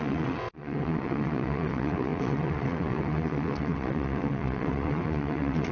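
Steady drone of an airliner's cabin in cruise flight, the noise of the engines and rushing air, with a very brief break in the sound just under a second in.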